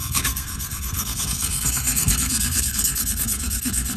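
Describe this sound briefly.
Diamond sharpening plate on a KME guided-rod sharpener rubbing back and forth across the edge of an AUS-10 steel knife blade in quick, light strokes: a soft, steady scraping rasp.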